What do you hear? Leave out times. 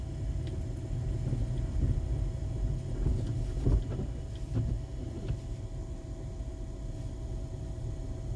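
Car cabin noise while driving on a snow-covered street: a steady low rumble of road and engine, with a faint steady whine in it.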